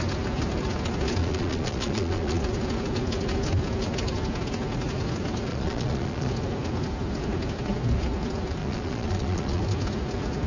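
Rain falling into standing water on paving: a steady patter of fine drop taps over a low rumble, with a faint steady hum running underneath and a short thump about three and a half seconds in.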